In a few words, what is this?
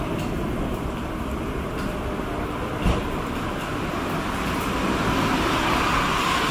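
jet engine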